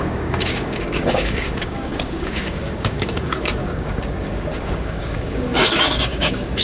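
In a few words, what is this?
cat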